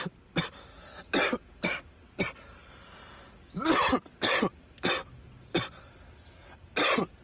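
A man coughing in a fit after a hit from a cannabis vape cartridge: about a dozen harsh coughs at uneven intervals, the loudest about three and a half seconds in.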